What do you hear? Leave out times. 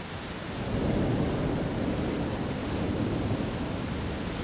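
Heavy rain pouring steadily in a severe thunderstorm.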